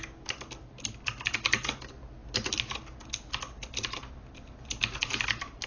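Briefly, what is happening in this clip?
Typing on a computer keyboard.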